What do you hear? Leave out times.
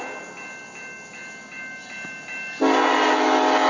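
Norfolk Southern EMD SD70ACE diesel locomotive sounding its horn for a grade crossing.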